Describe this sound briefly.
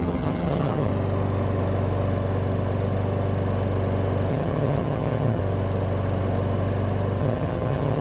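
Kohler XT7 Courage single-cylinder engine on a walk-behind push mower running steadily after a cold start, with its automatic choke now opened.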